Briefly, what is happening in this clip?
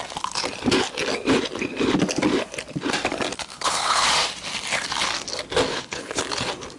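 Close-up crunching and cracking as edible replica phones are bitten and chewed.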